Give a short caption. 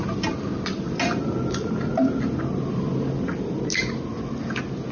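Close-miked eating sounds: chewing and mouth clicks, with fingers mixing rice on a metal plate. Scattered sharp clicks and taps come through.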